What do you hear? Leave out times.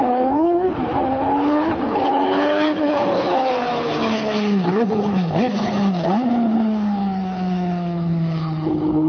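The 1.5-litre twin-turbo Honda V6 of a McLaren MP4/4 Formula One car running hard on a circuit. Its note climbs as it accelerates, wavers up and down.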